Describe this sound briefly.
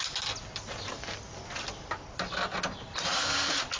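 Cordless drill/driver with a hex bit running in two bursts, backing hex-head screws out of a CRT television's speaker mounts.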